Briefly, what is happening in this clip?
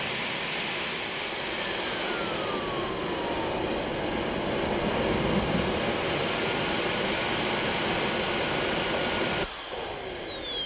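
Xicoy X120 model turbojet engine running on a test stand.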